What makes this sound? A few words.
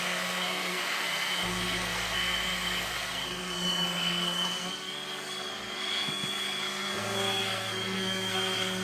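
orbital sander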